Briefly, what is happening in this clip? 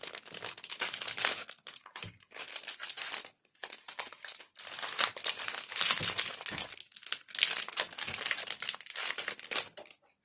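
Chocolate-bar wrappers crinkling as they are unwrapped by hand: the plastic outer pack and the thin gold and silver foil inner wrap of a Cadbury Dairy Milk Silk bar.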